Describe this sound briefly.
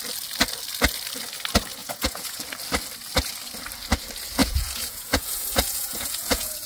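Water hissing steadily from a hose nozzle sprayed onto a concrete-block wall.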